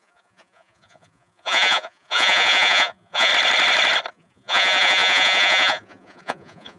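Airsoft gun firing loudly on full auto in four bursts of rapid shots, the last and longest lasting over a second, followed by a single sharp click.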